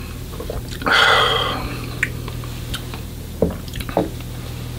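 A person takes a short slurping sip of beer from a glass about a second in, then two light knocks of glasses being set down on the bar counter.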